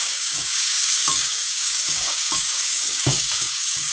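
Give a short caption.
Sofrito of sliced onion and green and red peppers sizzling in oil in a pan, not yet done, while a wooden spoon stirs it, knocking and scraping against the pan at irregular moments.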